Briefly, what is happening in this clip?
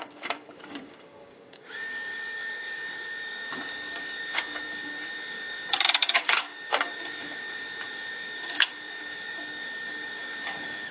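Workshop metalwork.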